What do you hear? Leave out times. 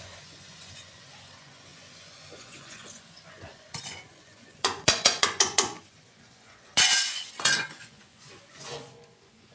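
A metal spatula clanking and scraping against a black metal kadai as vegetables are stirred and turned over a wood fire.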